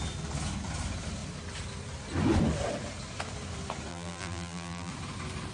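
Sonalika DI 47 RX tractor's diesel engine running steadily while pulling a loaded trailer, with a brief loud burst about halfway through.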